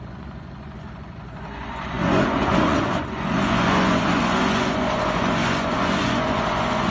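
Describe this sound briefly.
Diesel engine running steadily, powering a concrete hollow block making machine. The machine's mould vibrator comes on with a loud rattling shake that compacts the concrete mix.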